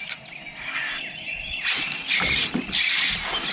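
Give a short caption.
Birds chirping.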